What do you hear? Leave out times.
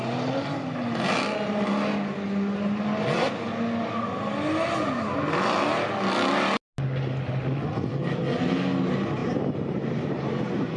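Drift cars' race engines revving hard, their pitch rising and falling again and again as the drivers work the throttle through the slide.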